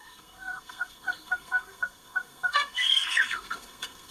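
A chicken clucking in a quick, even run of short two-note calls, about four a second. It is cut off by a sharp knock and about a second of loud, harsh noise.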